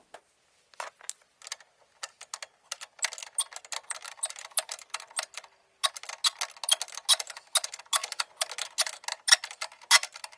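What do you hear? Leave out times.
Ratchet wrench clicking in quick runs.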